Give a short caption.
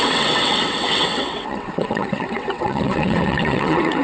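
Scuba diver's regulator breathing underwater: a hiss with each breath drawn through the demand valve.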